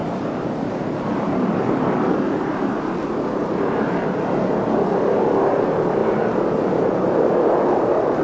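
Boeing YC-14's over-wing turbofan jet engines running steadily in flight, an even engine noise with no sudden changes.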